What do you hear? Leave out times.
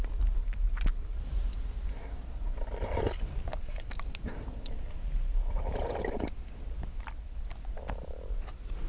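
Close-up eating sounds: a person sipping miso soup from a wooden bowl and chewing its vegetables, with many small clicks and soft, wet mouth noises.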